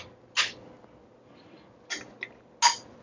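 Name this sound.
switch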